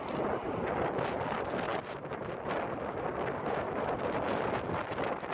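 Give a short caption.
Wind buffeting a handheld camera's microphone outdoors: a loud, rumbling rush that swells and dips unevenly.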